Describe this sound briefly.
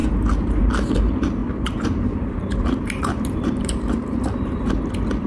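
Close-up mukbang eating sounds: chewing of instant ramen noodles with wet mouth noises and small clicks scattered throughout, over a steady low hum.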